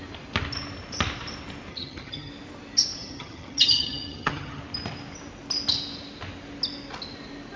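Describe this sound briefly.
A basketball bouncing irregularly on a hardwood gym floor.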